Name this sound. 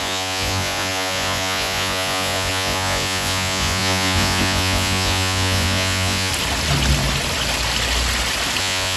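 running water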